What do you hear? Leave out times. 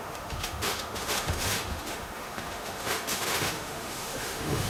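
Fabric of a pop-up cat tunnel rustling in short bursts as a cat scrambles inside it.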